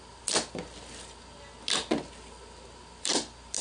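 Thick, glossy slime being poked and squeezed by fingers, giving sharp pops as pockets of trapped air burst. There are about five pops, some in quick pairs.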